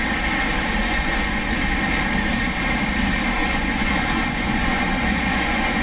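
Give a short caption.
E5 series Shinkansen passing through the station at speed without stopping.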